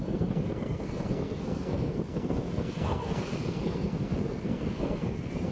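Steady wind rumble on the microphone of a camera riding along on a moving bicycle.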